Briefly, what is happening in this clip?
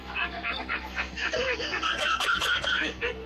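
High-pitched human laughter in repeated fits of quick snickering pulses.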